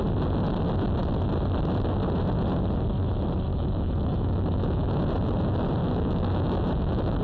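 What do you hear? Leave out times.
Blade 350 QX quadcopter's motors and propellers running steadily and loudly, picked up close by the camera it carries, with a constant low hum under a dense rushing noise.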